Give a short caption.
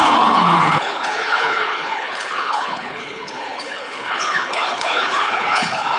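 Gym crowd noise at a basketball game.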